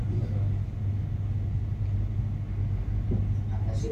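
A steady low hum with a faint rumbling background noise, no distinct events.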